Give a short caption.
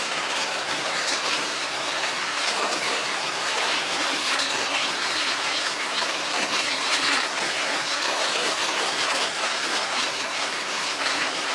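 Birds chirping and cooing over a steady outdoor background hiss, with many short high chirps throughout.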